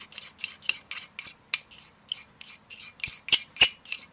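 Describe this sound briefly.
Plastic spoon scraping and tapping against a mixing cup as thick dental alginate is scraped out into a smaller cup.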